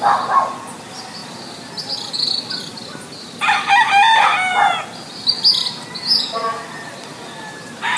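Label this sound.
rooster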